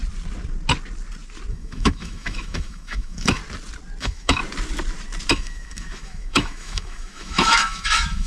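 A series of sharp knocks, about one a second, with a short burst of noisier sound near the end.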